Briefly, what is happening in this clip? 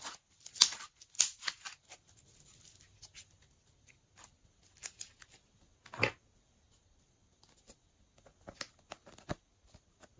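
Glossy slime being stretched, squeezed and folded by hand, making irregular sharp clicks and pops.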